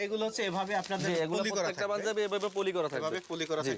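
A man talking continuously in a small room.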